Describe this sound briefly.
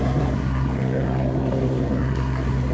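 A boat's engine running steadily with a constant low hum, over the rush of water churning along the hull and in the wake.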